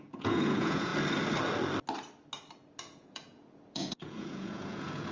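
Small electric spice grinder running, grinding garlic, ginger and lemongrass into a paste: a steady run of about a second and a half, then several short pulses, then a steady run again from about four seconds in.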